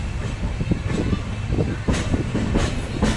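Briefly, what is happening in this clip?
Passenger train coach running at speed, its wheels clattering over rail joints and points with a steady rumble underneath.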